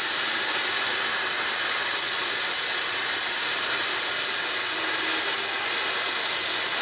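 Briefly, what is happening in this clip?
The safety valves of Flying Scotsman, an LNER A3 Pacific steam locomotive, blowing off while it stands: a loud, steady hiss of escaping steam. This is the sign that the boiler is at full working pressure.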